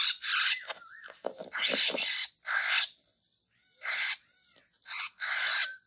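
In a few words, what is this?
laughingthrush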